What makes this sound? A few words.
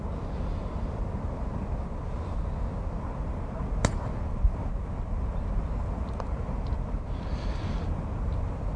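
golf putt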